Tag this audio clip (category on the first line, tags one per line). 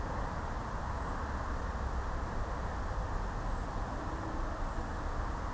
Soundscapes > Nature
natural-soundscape
nature
phenological-recording
raspberry-pi
soundscape